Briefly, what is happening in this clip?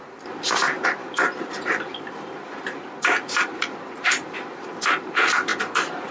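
Chef's knife slicing cucumbers into rounds on a plastic cutting board.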